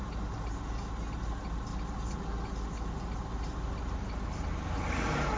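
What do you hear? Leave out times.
Inside a semi truck's cab while it drives on the highway.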